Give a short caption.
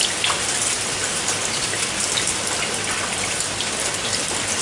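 Steady rain: an even hiss with scattered sharp ticks of drops.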